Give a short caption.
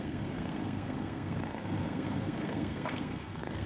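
Persian tabby kitten purring, faint and steady, with a couple of faint ticks.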